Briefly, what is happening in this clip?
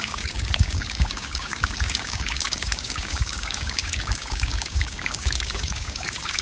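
Snowmelt dripping and trickling off a roof eave.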